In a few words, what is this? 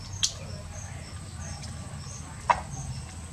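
insect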